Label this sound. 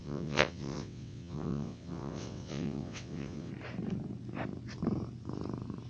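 cat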